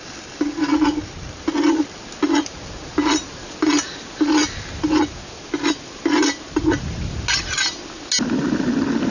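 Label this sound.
knocking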